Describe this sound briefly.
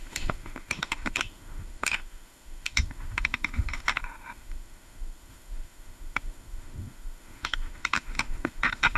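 Movement and handling noise as someone walks through dry brush with a fishing rod and a plastic bucket: irregular sharp clicks and clinks with scraping, in clusters with short lulls between.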